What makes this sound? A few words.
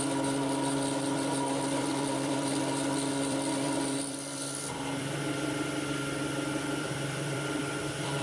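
milling spindle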